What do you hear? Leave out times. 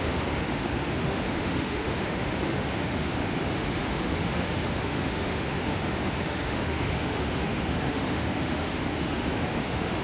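Steady rushing of a river running high, an even wash of water noise with no breaks.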